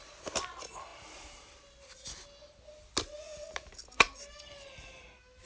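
Hard plastic clicks and knocks as the round black plastic base of a Thermacell mosquito repeller is handled and opened, about six sharp clicks with the loudest about three and a half seconds in, over a faint steady hum.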